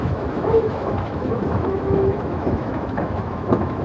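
Electrically driven department-store escalator running with a steady low rumble, with a few brief faint sounds from people passing, such as footsteps.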